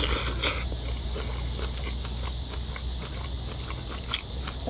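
Close-miked eating sounds: many quick wet clicks and smacks of chewing and of chopsticks handling braised kimchi. A steady low hum runs underneath.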